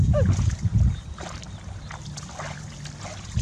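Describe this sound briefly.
Hands splashing and groping in shallow muddy water, with scattered small splashes and clicks.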